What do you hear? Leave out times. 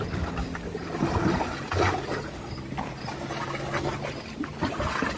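Lake water lapping and sloshing against the edge of a limestone shore ledge, in irregular small splashes.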